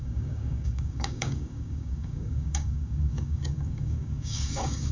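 Light clicks and taps of laser-cut wooden keel pieces being pressed together and handled on a tabletop. There are a few sharp clicks a second or so in, and a short scrape near the end.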